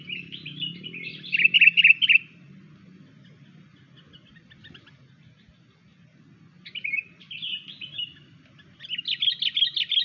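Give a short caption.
Sooty-headed bulbul (kutilang) singing.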